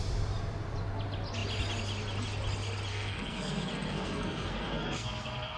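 Street ambience: a steady low vehicle hum with birds chirping over it, the chirping stopping and the hum dropping away about four and a half seconds in.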